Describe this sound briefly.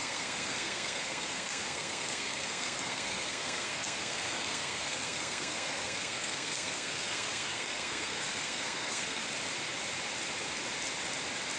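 Steady rain falling on wet pavement and plants, an even hiss with scattered small drop ticks.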